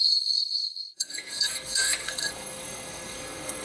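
Crickets chirping in a high pulsing trill that cuts off about a second in. Then crockery and cutlery clink a few times at a breakfast table, the loudest clink about two seconds in, over quiet room tone.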